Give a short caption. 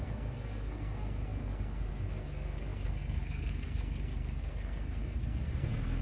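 Car engine and road noise heard from inside a moving car.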